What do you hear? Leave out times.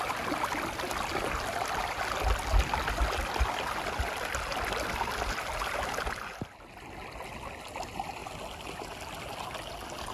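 Water running steadily in a small stream, an even rushing trickle.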